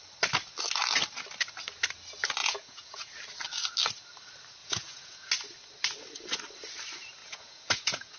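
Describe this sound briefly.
Vegetable stems and leaves being snapped and torn by hand: irregular sharp snaps with short bursts of rustling and tearing.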